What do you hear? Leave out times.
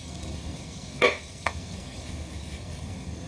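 Wooden hammer handle knocking a piston down through a ring compressor into a cylinder bore of a Dodge 5.2 Magnum V8 block.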